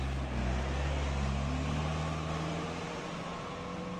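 Isuzu Elf dump truck's diesel engine pulling under load as it passes close by and climbs the hill. Its pitch rises slightly about a second in, and the sound fades gradually as the truck moves away.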